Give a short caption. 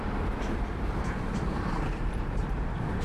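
Motor scooter riding along a road: a steady, loud rush of engine, road and wind noise.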